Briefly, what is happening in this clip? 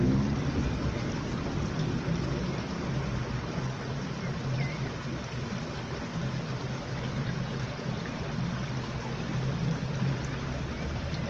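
Shallow stream water trickling steadily over stones.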